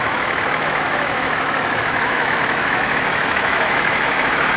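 Large road vehicle running steadily as it moves past, a continuous noise with no sharp events.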